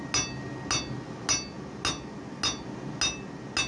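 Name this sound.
hammer on anvil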